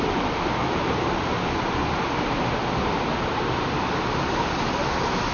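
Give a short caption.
Ravana Falls' water cascading over rock slabs: a steady, even rush of water.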